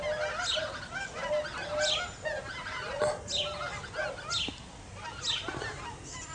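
A large flock of wild geese calling in flight overhead: many overlapping honks, with lower repeated notes and high, falling calls in a continuous chorus.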